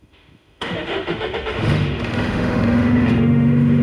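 A single-deck bus's diesel engine starting, heard from inside the bus: a sudden burst about a second in, then the engine catches and settles into a steady idle that grows louder.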